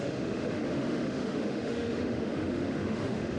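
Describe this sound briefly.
Double-stack intermodal well cars rolling past close by: a steady, loud rumble of steel wheels on rail with scattered clicks from the wheels and joints.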